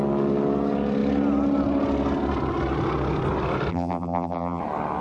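Radial engine of a Boeing Stearman wing-walking biplane running at display power overhead, a steady propeller drone. Its pitch steps up suddenly about four seconds in.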